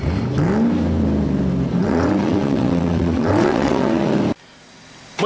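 Car engine revving, its pitch climbing in three rising sweeps, then cut off suddenly about four and a half seconds in.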